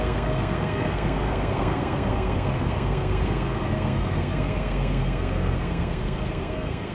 Heemraadsplein, Rotterdam, Netherlands - Walk over Nieuwe Binnenweg
Walk over Nieuwe Binnenweg from s Gravendijkwal to Heemraadsplein. It is possible to listen to some of the regular activities taking place in this important street of the city.